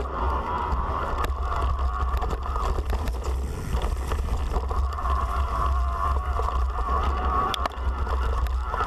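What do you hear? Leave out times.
Yamaha PW-X mid-drive e-bike motor whining under pedal assist as the bike is ridden, mixed with heavy wind rushing over the handlebar-mounted microphone and knobby tyres rolling.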